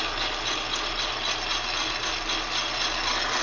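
Small metal lathe running with the spindle turning, a steady gear-driven whine.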